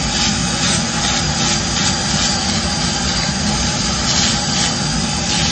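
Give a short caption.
Rotary tool spinning a homemade flap sander against the old wooden handle of a hand saw, sanding into its rounded cut-outs: a steady motor whine with short scratchy bursts where the abrasive flaps bite the wood.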